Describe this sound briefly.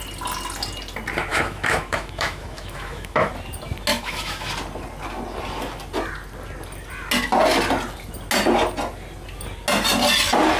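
Water poured into a metal cooking pot of chicken masala, and a perforated steel ladle stirring and clinking against the pot's sides in scattered knocks. This is the water going in before the rice for a chicken biryani.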